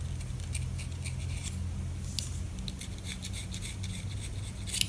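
Reed knife scraping the cane at the corners of an oboe reed's tip: faint, quick scratchy strokes in short runs, the loudest one near the end. The corners are being thinned to take a slight edge out of the reed's sound.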